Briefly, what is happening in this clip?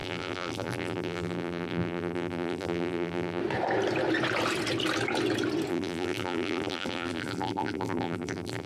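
Water dripping and splashing back into a basin as handfuls of soaked mustard greens are squeezed and wrung out by hand.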